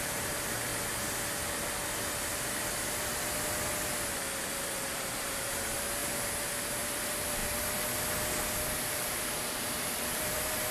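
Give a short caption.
Radio-controlled model Spitfire's motor and propeller running, heard from a camera on the wing over a rush of wind.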